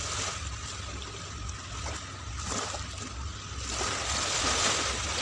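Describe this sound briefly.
Small waves washing up on a sandy beach.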